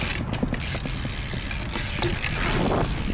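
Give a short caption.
BMX bike rolling on concrete: a steady rumble and rattle from the tyres and frame, with several sharp knocks as the bike hits the ground.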